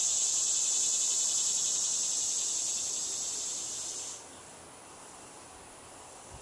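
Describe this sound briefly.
An insect calling.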